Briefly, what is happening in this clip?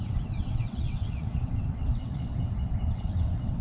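Birds chirping over a steady outdoor background with a low wind rumble on the microphone.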